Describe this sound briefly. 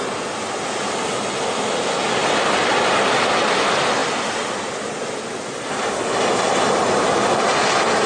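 Ocean surf: waves breaking and washing onto the shore in a continuous rush that swells and ebbs.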